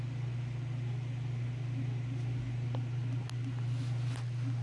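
A steady low hum, with a few faint ticks about two and a half to four seconds in.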